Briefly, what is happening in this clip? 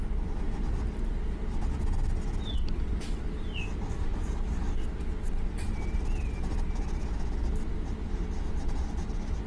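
Soft graphite pencil shading on sketch paper: continuous scratchy strokes over a steady low rumble.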